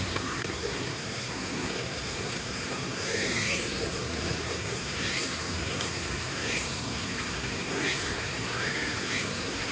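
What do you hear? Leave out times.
Insects calling.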